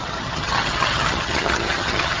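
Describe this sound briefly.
Land Rover Discovery SUV driving slowly past on a narrow tarmac lane.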